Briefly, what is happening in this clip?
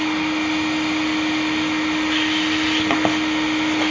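A canister vacuum cleaner runs steadily with a constant motor whine and rushing air, drawing air through a pipe marshmallow cannon attached to its hose.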